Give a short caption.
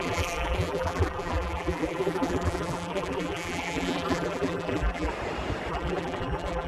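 Wind buffeting the microphone over a steady low engine rumble, with a few brief sharper noises along the way.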